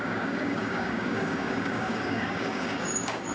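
Steady rushing noise of a working restaurant kitchen, with one sharp click about three seconds in and a thin high tone starting just before it.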